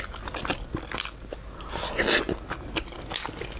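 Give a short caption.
Close-miked mukbang eating of braised fatty pork: wet chewing, biting and lip-smacking noises.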